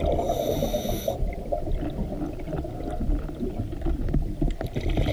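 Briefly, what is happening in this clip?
Scuba diver breathing through a regulator underwater.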